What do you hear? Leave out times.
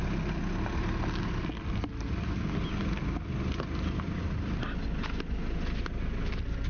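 GWM Cannon ute's diesel engine running with a steady low rumble as the ute sits and moves slowly on the dirt track.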